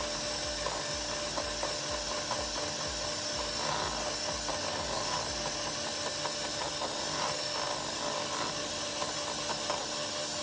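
Electric hand mixer running steadily at high speed, its beaters whipping heavy cream and ube halaya into frosting, with light tapping and scraping of the beaters against the bowl.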